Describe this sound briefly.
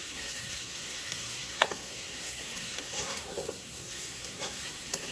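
Chopped vegetables sizzling in a sauté pan as a spatula stirs and turns them.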